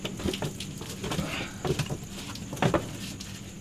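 Scattered light knocks and shuffling as people shift and settle onto chairs, with two sharper taps about two and three seconds in, over a low steady hum.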